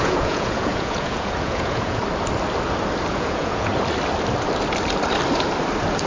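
Fast-flowing stream water rushing steadily, with a few faint clicks.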